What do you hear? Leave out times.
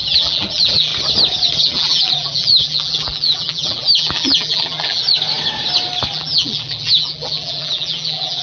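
Chickens in the yard.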